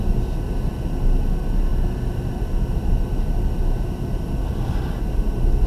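Steady low rumble of background room noise, with no distinct strokes, taps or knocks.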